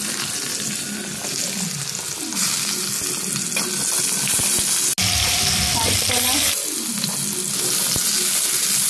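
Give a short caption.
Pieces of sweet potato, green banana and beans sizzling as they fry in hot oil in a wok, stirred with a spatula. The sizzle steps louder and softer several times.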